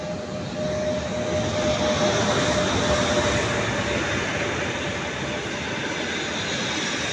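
Passenger train hauled by an EP1 electric locomotive running past, the coaches giving a steady noise of wheels on rails that swells about half a second in and holds. It opens with a brief, loud, high toot as the locomotive goes by.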